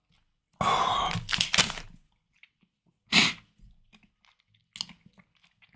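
A man coughing hard: a long rasping cough about a second in, a sharp single cough a couple of seconds later, and another cough as he reaches for water near the end.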